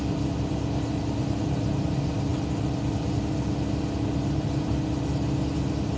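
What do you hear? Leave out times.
A fishing boat's engine running steadily, an even drone that holds the same speed throughout.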